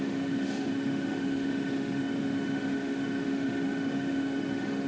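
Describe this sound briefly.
Boeing 757-300 jet engines heard from inside the passenger cabin during the climb after takeoff.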